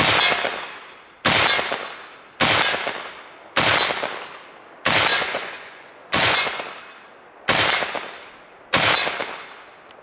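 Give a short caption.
Palmetto State Armory 20-inch A2-style AR-15 rifle in .223 Remington firing semi-automatic, about thirty shots, each with a short ringing echo.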